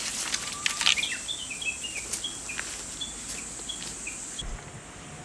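Cut bamboo poles clacking against each other as they are picked up off the ground, followed by a bird giving a quick run of short, high chirps. A low steady hum comes in near the end.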